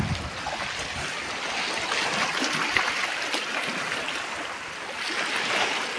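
Small sea waves washing in against the shore: a steady rush of water that swells a little about four and a half seconds in.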